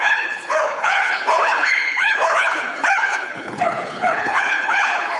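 A dog barking over and over while running an agility course, about two sharp, high barks a second, with a brief low rumble about three and a half seconds in.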